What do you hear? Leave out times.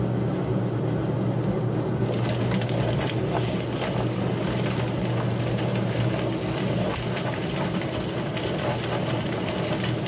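Tub-style chicken plucker running. Its electric motor hums steadily while scalded broiler carcasses tumble and slap against the rubber plucking fingers on the spinning plate.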